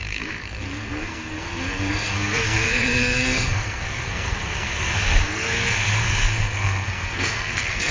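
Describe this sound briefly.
Motocross dirt bike engine heard from on board, revving up and down through the gears under hard acceleration, with wind rushing over the microphone.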